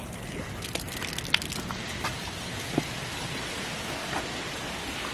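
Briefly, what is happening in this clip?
Water pouring from a pipe in a wall and splashing onto wet pavement: a faint, steady splashing wash, with a few light ticks.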